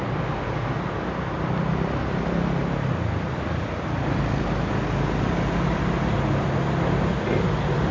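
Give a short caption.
Double-stack intermodal freight train rolling over the rails, a steady rumble of wheels and cars.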